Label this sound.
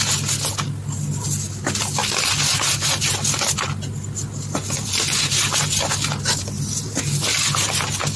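baking soda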